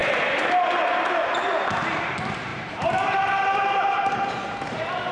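Raised voices shouting in a sports hall during a basketball game, with one long held shout from about three to five seconds in. A basketball bouncing on the court is mixed in.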